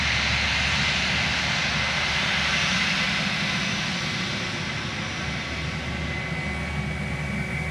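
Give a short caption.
Twin jet engines of an Airbus A320 at low taxi power: a steady high whine over hiss and a low rumble. It grows hissier as the aircraft passes side-on.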